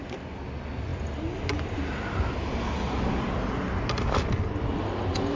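Wind and road noise from riding a Zero 10x electric scooter, growing steadily louder as it picks up speed, with a few light clicks.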